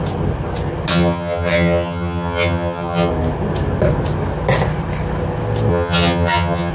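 Light, irregular clicks and taps of a spatula knocking against a mayonnaise jar and the rim of a mixing bowl while mayonnaise is scooped into potato salad, about a dozen in all, the sharpest about one and a half seconds in.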